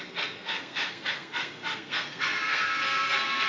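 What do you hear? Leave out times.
Model steam locomotive sound.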